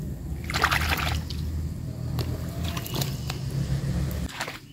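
Bare feet wading through shallow muddy paddy water: sloshing, splashing steps, the loudest splash about a second in. A low rumble underneath cuts off near the end.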